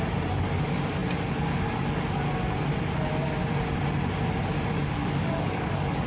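Steady low hum with a hiss over it, unchanging throughout: constant room or machine background noise.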